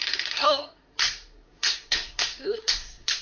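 A plastic die rolling and rattling across the tabletop, a rapid run of clicks for about a second. This is followed by a short vocal sound and several short, breathy bursts.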